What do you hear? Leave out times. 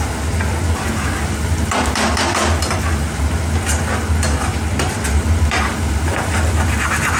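A spatula stirring and scraping in a non-stick kadai of peas, onion and garlic frying in ghee, with a soft sizzle and repeated taps of the spatula on the pan.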